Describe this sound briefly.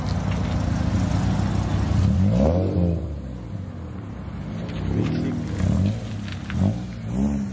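Car engines running and being revved.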